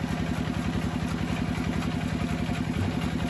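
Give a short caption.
Bandsaw sawmill running steadily while its blade cuts lengthwise through a large log. The machine hums with a fast, even pulse and slowly gets louder.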